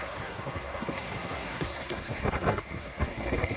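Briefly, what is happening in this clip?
Airbus A321 jetliner's engines running at taxi power as it rolls and turns onto the runway, a steady rushing hum under gusty wind buffeting the microphone.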